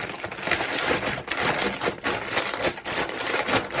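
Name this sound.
plastic bag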